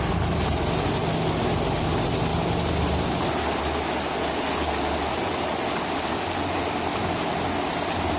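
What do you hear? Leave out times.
Heavy rain falling steadily onto wet concrete paving, an even, continuous hiss of drops.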